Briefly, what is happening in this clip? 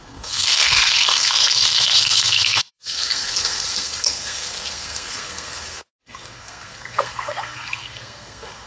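Onions going into hot ghee in an aluminium kadai.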